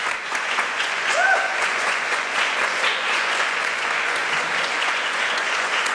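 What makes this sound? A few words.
applause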